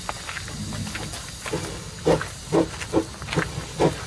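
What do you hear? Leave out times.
Baldwin steam locomotive pulling away.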